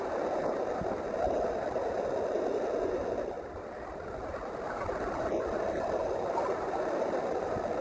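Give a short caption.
A4 Pacific steam locomotive running at speed with a train: a steady rushing noise with no separate exhaust beats.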